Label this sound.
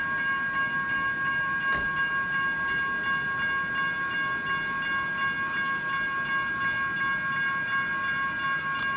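crossing bell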